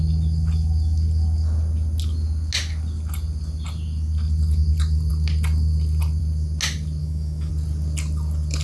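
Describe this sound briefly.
A person eating rice and bamboo-shoot stew with a metal spoon: chewing, with small clicks and scrapes of the spoon against the bowl, and three sharper clinks spread through. A steady low hum runs underneath.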